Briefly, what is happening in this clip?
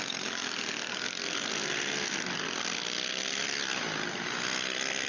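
Pit bike engines revving on a dirt track, several at once, their pitch rising and falling with the throttle.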